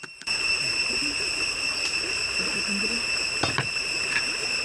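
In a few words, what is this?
chopsticks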